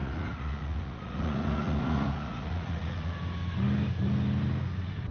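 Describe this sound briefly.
1947 Tatra 87's air-cooled V8 engine running as the car is driven on snow.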